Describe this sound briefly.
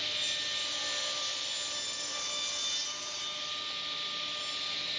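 Table saw running and cutting through wooden boards, a steady motor hum under the noise of the blade in the wood, in several stretches with short drops in loudness between them.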